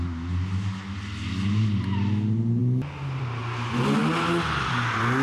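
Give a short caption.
Rally car engines revving hard through a tight corner, several cars one after another. The pitch climbs and drops again and again with throttle and gear changes, over tyre noise on the wet tarmac, and the sound switches abruptly from one car to the next at the cuts.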